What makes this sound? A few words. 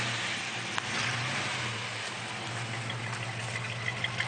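truck engine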